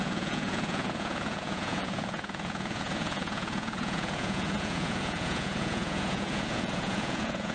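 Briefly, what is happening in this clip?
Eurocopter EC130 B4 helicopter running steadily.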